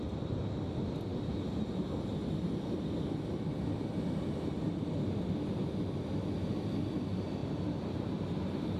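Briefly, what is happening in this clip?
Berlin U-Bahn IK-series small-profile train running past on elevated viaduct track, with a steady rumble of wheels on rail and a high electric motor whine.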